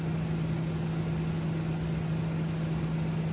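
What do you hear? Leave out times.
A steady low hum holding one pitch throughout, like an idling engine.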